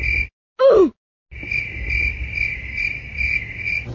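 Crickets chirping: a steady high trill, heard briefly at the start and again from about one and a half seconds in. About a second in, a short sound slides down in pitch.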